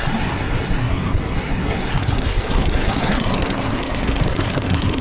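Wind rushing on the microphone on an open beach, rising and falling in uneven gusts over a low rumble, with a faint rapid ticking for a few seconds in the middle.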